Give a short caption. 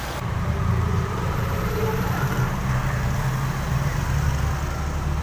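Road traffic passing.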